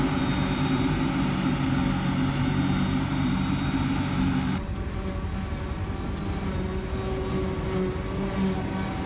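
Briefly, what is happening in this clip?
Diesel engines of a Claas Jaguar self-propelled forage harvester and the tractors hauling its forage wagons, running steadily under load while chopping sorghum.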